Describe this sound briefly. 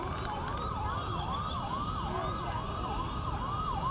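Crowd voices.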